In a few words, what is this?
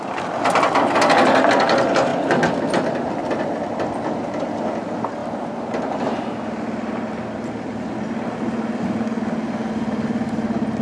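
vehicle engine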